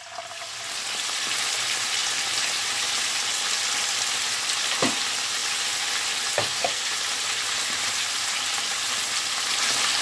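Cubed beef sizzling in hot oil in a nonstick pan as it is seared over high heat. The sizzle swells about half a second in as more meat goes in, then holds steady, with two light knocks near the middle.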